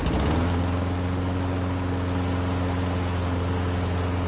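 Toro Recycler push mower's Briggs & Stratton single-cylinder engine starting up and, within the first half second, settling into a steady run. It is running a little slow, about 2600 rpm instead of 3200–3300, which the repairer puts down to a bent governor spring arm.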